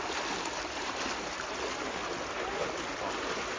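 Steady rush of running water in a penguin enclosure's pool.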